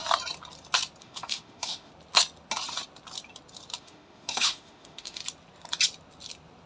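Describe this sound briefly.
Steel spoon clinking and scraping against a stainless-steel bowl as cooked rice is mixed.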